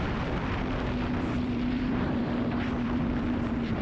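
Sea-Doo jet ski's engine running under way. Its pitch dips briefly, then rises about half a second in and holds steady, over a loud wash of wind and water noise.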